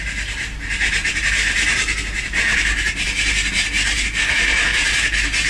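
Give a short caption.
A drawing stick scratching across paper in long, continuous strokes, with a few brief pauses between them.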